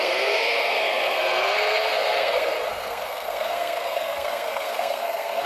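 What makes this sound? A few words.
RC truck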